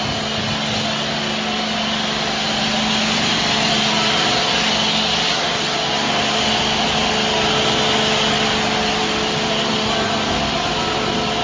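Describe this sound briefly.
High-pressure washer running.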